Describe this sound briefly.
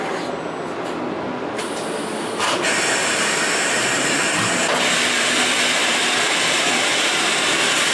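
Automated pallet dispenser running.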